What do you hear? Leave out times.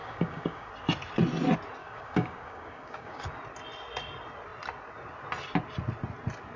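Irregular plastic clicks and knocks of handling as a smartphone is pushed into a mini tripod's clamp-style phone holder.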